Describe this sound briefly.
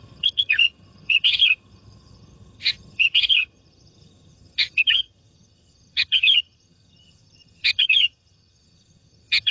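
Sooty-headed bulbul singing.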